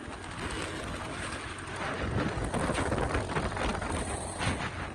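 Wind rushing over the microphone of a moving motorcycle, with road and engine noise underneath; the rush grows louder and gustier about two seconds in.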